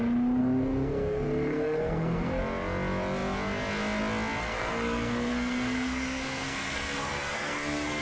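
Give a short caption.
Toyota 4A-GE 1.6-litre inline-four with individual throttle bodies making a wide-open-throttle pull on a chassis dyno, its note climbing steadily in pitch as the revs rise.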